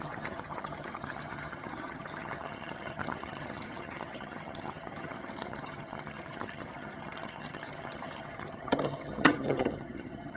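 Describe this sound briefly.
Sinigang soup bubbling steadily at a boil in a pot.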